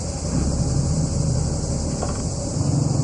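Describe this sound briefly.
Steady high-pitched insect chorus.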